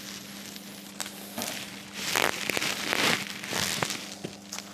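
Handling of black fabric webbing straps: a few bursts of rustling and scraping, mostly in the middle, with light clicks.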